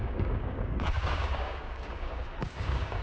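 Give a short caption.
Lieto Carmine e Figli aerial firework shells bursting: about twenty loud bangs at irregular spacing.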